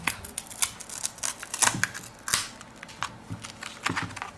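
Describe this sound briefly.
Irregular sharp clicks and taps of a Xiaomi Redmi 7's plastic back cover and frame being handled as the cover comes free.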